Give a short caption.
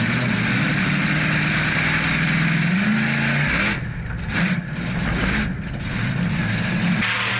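Monster truck engine running hard and revving up and down as the truck drives over a row of crushed cars.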